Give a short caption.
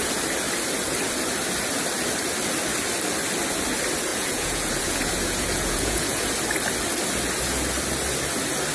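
Shallow river water flowing and rippling over stones close to the microphone, a steady rushing sound.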